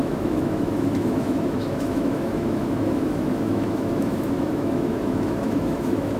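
A steady low mechanical drone with a faint hum, unchanging in level.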